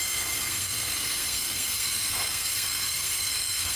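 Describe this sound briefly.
Wheel squeal from long freight wagons (25.5 m SCT PQIY wagons) grinding round a tight curve: several high-pitched squeal tones ring at once over the low rumble of the rolling wheels.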